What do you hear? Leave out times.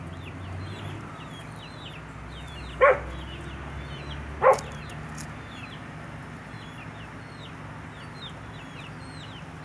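Chickens clucking: six short, loud single clucks spread across the stretch, over a constant scatter of quick high chirps from small birds.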